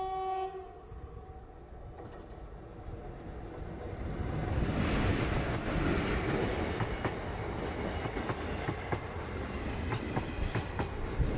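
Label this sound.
passenger train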